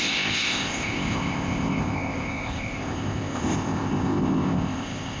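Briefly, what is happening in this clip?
Machine-shop machinery running: a steady low rumble.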